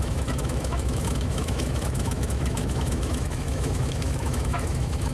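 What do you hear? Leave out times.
UAZ-469B's 2.5-litre four-cylinder petrol engine running steadily, heard from inside the cab as the jeep crawls along a rough dirt track, with scattered knocks from the body and suspension.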